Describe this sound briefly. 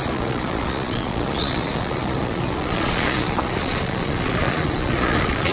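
Steady outdoor background of insects chirring.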